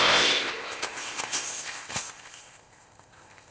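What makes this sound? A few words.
typewriter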